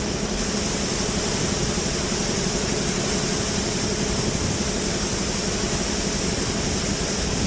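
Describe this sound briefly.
Motorboat engine running at a steady drone, with wind and water rushing past.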